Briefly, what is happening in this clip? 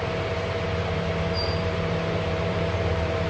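A steady mechanical hum with several held tones over a soft hiss.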